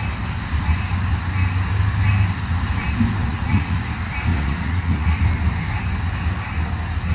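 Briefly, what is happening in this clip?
Night insects calling.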